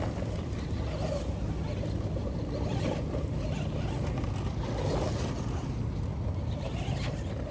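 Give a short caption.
Radio-controlled 2WD truck running on dirt and gravel.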